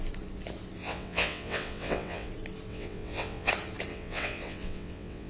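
A tarot deck being shuffled by hand: a run of irregular quick card riffles and slaps that dies away about four and a half seconds in.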